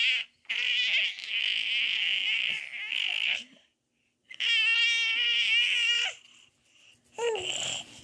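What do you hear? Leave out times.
Baby squealing and babbling: a string of long, high-pitched, wavering squeals with short breaks between them.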